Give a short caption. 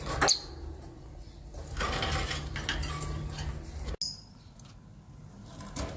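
Lovebirds chirping: short, sharp high chirps scattered throughout.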